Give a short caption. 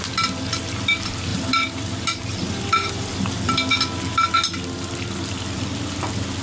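Sliced onions dropping into hot oil on an iron tawa and sizzling.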